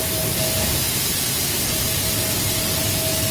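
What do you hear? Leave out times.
An automatic car wash machine spraying water onto a car.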